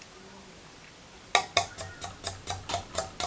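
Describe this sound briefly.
Hampton Bay Glendale ceiling fan running with a rhythmic clicking that repeats as it turns.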